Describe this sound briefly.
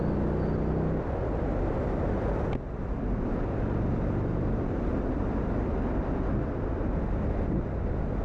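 A Buell XB12X's V-twin engine pulls hard under acceleration.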